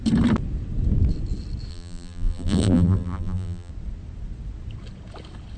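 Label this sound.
boat hull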